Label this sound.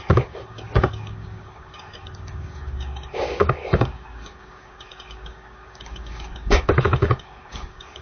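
computer keyboard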